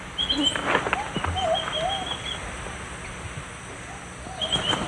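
Rainforest birds calling: a quick series of short high chirps and a lower two-note warbling call. A few soft scrapes come between half a second and a second in.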